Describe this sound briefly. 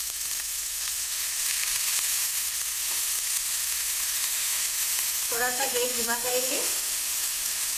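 Chopped red onion sizzling steadily in hot oil in a nonstick frying pan, stirred with a silicone spatula.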